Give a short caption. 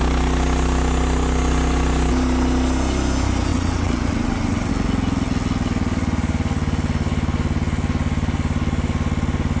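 Gas engine of a portable band sawmill running steadily as the band blade saws through a log.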